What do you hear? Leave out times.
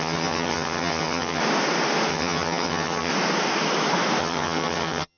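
A small creek cascade: water rushing steadily over rock slabs.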